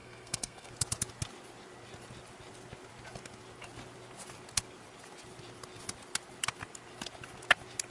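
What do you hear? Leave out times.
Irregular sharp clicks and snaps of the brittle plastic screen bezel on a Samsung NP305V5A laptop lid as its clips release while it is pried off by hand. A faint steady hum runs underneath.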